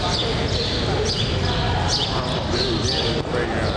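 Men's voices talking over a steady low rumble, with short high chirps repeating about twice a second.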